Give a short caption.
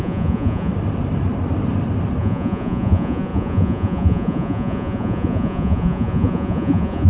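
Steady low rumble of a car's road and engine noise heard from inside the cabin at highway speed.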